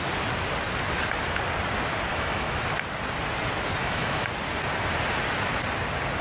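Small knife slicing an onion on a wooden cutting board, each cut ending in a sharp tap of the blade on the board: a few taps, the loudest about a second and a half apart, over a steady hiss.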